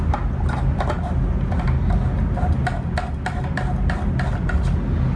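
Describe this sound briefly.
Hard plastic fountain-kit fittings on a pond pump clicking and knocking as the riser tube and diverter are handled and pushed together, a quick string of sharp clicks over a steady low hum.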